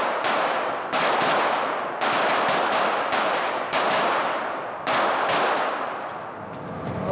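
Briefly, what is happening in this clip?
A string of .22 pistol shots from several shooters firing on the line, each a sharp crack with an echoing tail.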